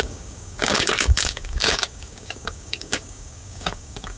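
Clear cellophane packaging bag crinkling as it is handled and opened to take out a foam squishy toy, with a couple of short rustling bursts about a half to one and a half seconds in and scattered light clicks.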